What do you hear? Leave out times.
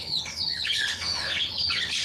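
Budgerigar chirping and chattering: a continuous run of short high chirps mixed with sharper calls.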